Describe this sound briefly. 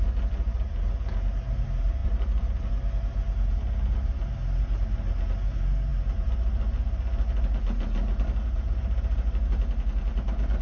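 SSA Icon 15-inch car subwoofers playing deep, steady low bass tones from a sine-bomb test track, heard from outside the pickup with its doors open.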